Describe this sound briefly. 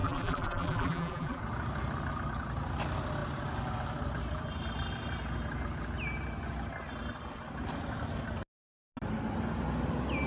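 Steady low outdoor rumble like distant traffic.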